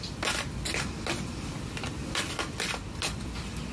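Tarot cards being shuffled and handled, a string of irregular sharp card snaps and clicks, several close together about a second in and again past the halfway point.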